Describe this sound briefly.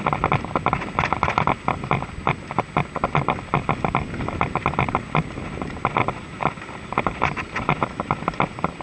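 Mongoose XC Salvo Comp full-suspension mountain bike rattling and clattering as it rides over a rough grass-and-sand trail, a dense stream of rapid knocks from the bumps.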